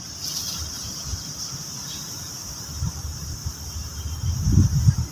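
Steady high-pitched insect drone, as from crickets or cicadas, with a few low thumps about four and a half seconds in.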